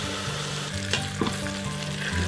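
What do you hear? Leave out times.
Pork shoulder searing in hot oil in an Instant Pot's stainless steel inner pot, sizzling loudly, with tongs clicking against the metal now and then.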